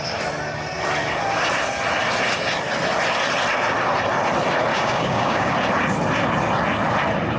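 Lockheed T-33 jet trainer's Rolls-Royce turbojet engine on a slow, low, gear-down pass. Its steady rushing jet noise grows louder about a second in and stays loud as the jet comes closer.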